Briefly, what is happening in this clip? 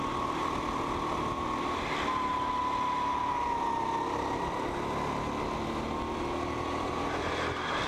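Go-kart engine running hard under the driver's seat, its pitch climbing and dropping several times as the driver accelerates and lifts through the lap, with a steady rumble underneath.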